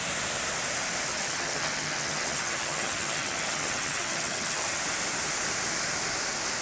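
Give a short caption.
Waterfall pouring over rock slabs into a pool.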